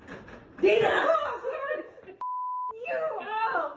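Loud, agitated voices with a steady half-second censor bleep a little past halfway, covering a word, then the voices go on.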